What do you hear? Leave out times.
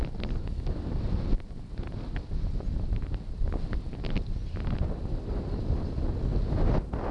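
Wind buffeting the microphone of a camera carried on a moving bicycle, a constant low rumble.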